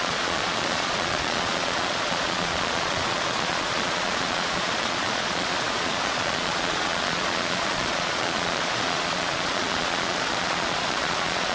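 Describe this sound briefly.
Steady rushing and splashing of a woodland brook's small cascading waterfalls tumbling over mossy rock ledges into a pool.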